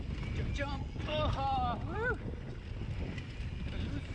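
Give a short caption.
Wind buffeting the microphone of a camera on a moving mountain bike, over the rumble of the tyres rolling along a dirt trail.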